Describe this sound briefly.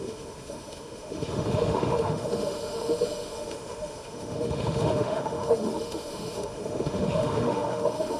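Underwater scuba breathing through a regulator.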